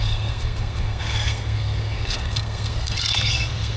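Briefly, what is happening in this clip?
Birds calling.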